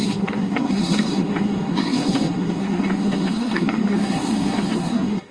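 Myford lathe running steadily with a small brass oil cup spinning in the chuck, while a file and then a scotch pad are pressed against it, giving a hissing scrape roughly once a second. The sound cuts off suddenly near the end.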